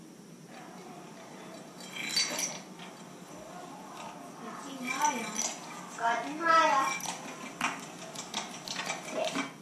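Glass jar of sand and water being handled, with clinks and rattles, heard from a classroom recording played back through a laptop speaker. A high voice speaks briefly in the middle, and a quick run of clicks comes near the end.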